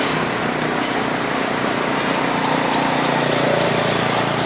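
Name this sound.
truck engine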